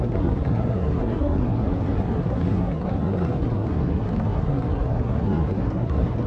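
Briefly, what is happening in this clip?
Steady, low rushing noise of wind and road at highway speed, heard right beside a tractor-trailer.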